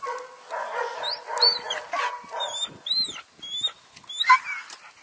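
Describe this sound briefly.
A dog barking and yapping in quick runs.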